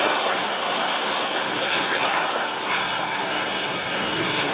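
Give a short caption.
Jet engines of an easyJet Airbus A320-family airliner running as it rolls along the runway: a steady rushing engine noise.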